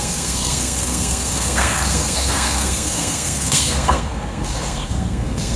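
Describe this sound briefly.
Automatic gluing machine's conveyor belt and rotating brush-roller cleaning device running.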